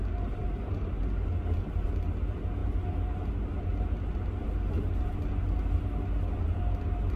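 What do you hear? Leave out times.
Steady low drone of a bus's engine and tyre noise, heard from inside the cabin while cruising on an expressway, with a faint steady whine above the rumble.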